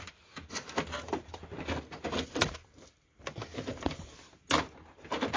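Irregular scraping, rustling and clicking of a hose and wires being shoved along under a car's interior trim, with sharp knocks and denser rubbing near the end.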